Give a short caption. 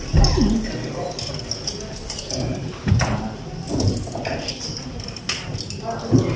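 Indistinct, off-microphone talk among several people in a large room, in short fragments with pauses, along with a few scattered knocks and clicks.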